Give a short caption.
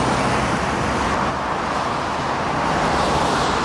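GE diesel freight locomotives running slowly past, with a steady engine drone and wheels rolling on the rails.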